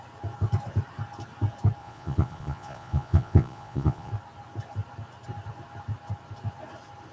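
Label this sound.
thumps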